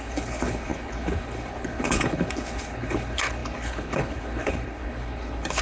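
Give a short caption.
Irregular sharp clicks and light knocks of small accessories being handled in a hard plastic tool carrying case, over a steady low hum.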